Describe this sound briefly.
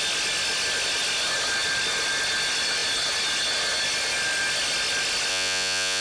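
Reciprocating saw with a Milwaukee Torch Nitrus Carbide blade cutting steadily through a steel guardrail post under downward hand pressure.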